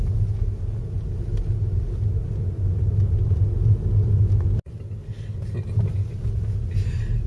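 Steady low rumble of a car driving, engine and road noise heard from inside the cabin, with a momentary dropout about halfway through.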